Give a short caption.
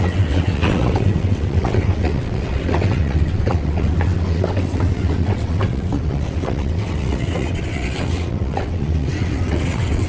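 Freight train rolling past with a steady low locomotive rumble, wheels clicking over rail joints and brief high wheel squeals.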